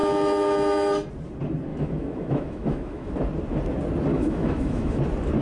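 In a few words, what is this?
train horn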